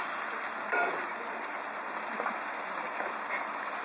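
Caramel syrup sizzling and bubbling in a frying pan around whole cored apples, steady throughout, while a wooden spoon bastes them. A single sharp knock of the spoon against the pan about a second in.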